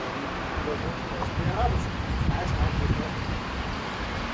Puntigam, Graz, Österreich - People talking at tramway station
People are talking at a snack stand while others are waiting for the tramway. It has been raining a bit, so the the cars driving around are louder than normal.